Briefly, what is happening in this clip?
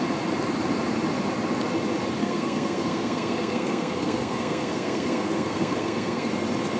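Steady cabin noise of a Boeing 747-400 taxiing at low power: the Rolls-Royce RB211-524H engines' even hum with faint whine tones over airflow rumble.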